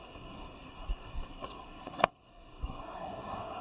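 A cricket bat striking the ball: one sharp crack a little past halfway, the loudest sound, after a few fainter clicks over a steady low ground ambience. The shot sends the ball high in the air, a skied shot the batter was not in control of.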